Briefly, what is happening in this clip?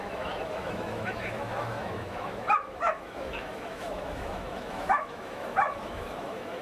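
A dog giving short, sharp yelps and barks, about eight in all, several in quick pairs, over a steady murmur of voices.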